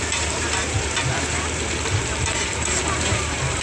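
Kebab wraps and chopped meat sizzling on a flat griddle, with a few sharp clicks of metal tongs tapping and turning food on the hot plate.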